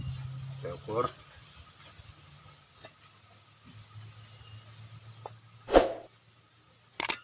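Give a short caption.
Scattered knocks and scrapes as a hand-forged steel parang (machete) blade is handled against wood.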